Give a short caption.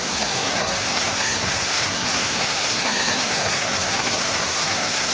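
A passenger multiple-unit train passing close by at speed.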